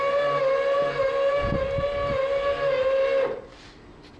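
The electric drive of a homemade patient-transfer lift whines steadily while it moves the lift arm, then stops about three and a half seconds in. A couple of dull low thumps come near the middle.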